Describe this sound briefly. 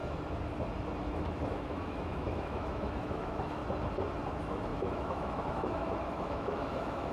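Metro station escalator running with a steady mechanical rumble and hum.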